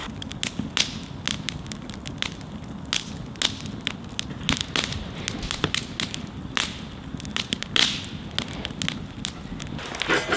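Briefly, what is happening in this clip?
Wood campfire crackling, with sharp irregular pops from the burning split logs.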